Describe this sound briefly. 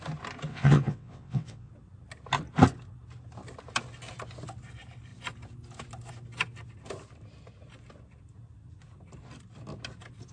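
Scattered clicks, taps and knocks of the intake plenum and its fittings being handled and seated by hand in a V6 engine bay, over a steady low hum.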